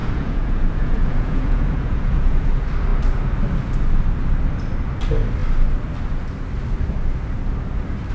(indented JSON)
{
  "title": "Punto Franco Nord, house, Trieste, Italy - metal stairs",
  "date": "2013-09-11 15:12:00",
  "description": "walking the stairs on the ground floor of abandoned house number 25 in old harbor of Trieste, drops and winds through endless crevices",
  "latitude": "45.67",
  "longitude": "13.76",
  "altitude": "3",
  "timezone": "Europe/Rome"
}